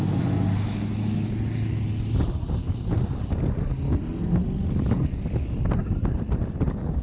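Vehicle engine running steadily while driving. About two and a half seconds in, the steady drone gives way to an uneven rumble with crackling from wind buffeting the microphone.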